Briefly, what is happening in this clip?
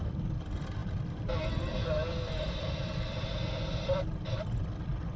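Twin outboard motors running steadily at low speed with a low rumble.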